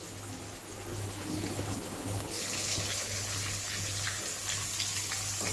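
Rava-coated pomfret frying in hot oil in a kadai, a steady sizzle that grows clearly louder about two and a half seconds in as the fish goes into the oil. Steel tongs click and scrape lightly in the pan.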